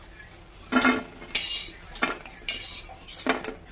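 Metal slotted spoon scraping and clattering against a metal wok and steel plate as fried pakoras are scooped out of the oil and tipped onto the plate. There are about six strokes, a little under a second apart.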